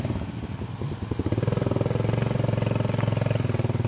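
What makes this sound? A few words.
motorbike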